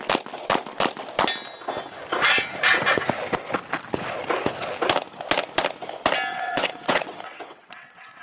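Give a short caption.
Rapid strings of 9mm pistol shots from a Glock 34, with steel targets clanging and ringing when hit.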